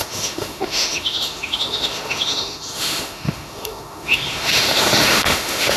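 A bird chirping in a quick series of short rising notes, over soft rustles and clicks of a dog nosing through grass, with one sharp click near the end.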